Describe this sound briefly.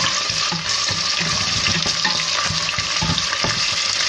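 Garlic and green chillies sizzling in hot olive oil in a stainless steel pot, stirred with a wooden spoon.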